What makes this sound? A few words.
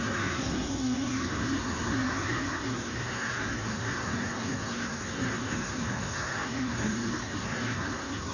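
water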